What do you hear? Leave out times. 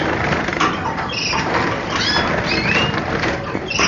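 Many caged finches and canaries chirping over one another, with short call notes sliding in pitch, along with wings fluttering and birds rustling in their cages.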